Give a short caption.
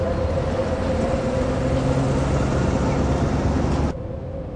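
Old-style car running in the street.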